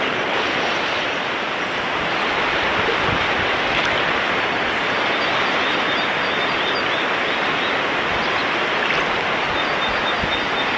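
Shallow river water rushing steadily over a riffle around a wading angler's legs.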